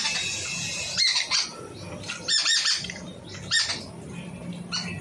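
Short, high-pitched animal calls, repeated in about five quick groups.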